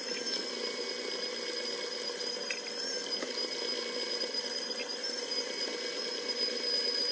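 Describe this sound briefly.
KitchenAid Professional 600 stand mixer running with its flat beater, churning thick choux-style cruller dough as the eggs are beaten in. It is a faint, steady motor whine with a few light ticks.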